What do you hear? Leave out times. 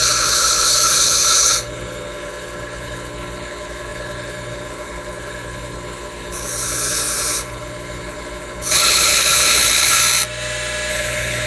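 Bench grinder running with a steady motor hum while a steel screwdriver blade is pressed against the wheel in several separate bursts of grinding, to grind its corners narrower.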